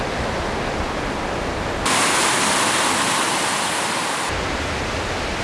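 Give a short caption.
Steady rushing outdoor ambience of water and wind.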